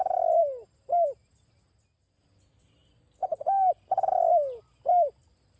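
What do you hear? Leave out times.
Spotted dove cooing.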